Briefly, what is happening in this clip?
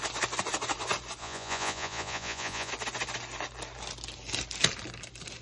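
Plastic zip-top bag being shaken hard, with flour and a piece of cube steak tumbling inside it and the plastic rustling and crinkling rapidly.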